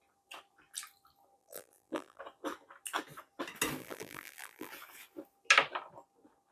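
Close-miked eating sounds of a person chewing fried tilapia: wet mouth clicks and smacks, a denser stretch of chewing noise in the middle, and a sharp, louder smack about five and a half seconds in.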